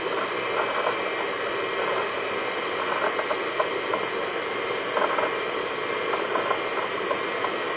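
Seagate ST-251 MFM hard drive seeking with irregular clusters of clicking chatter as a virus scan reads through the drive, over a steady hiss.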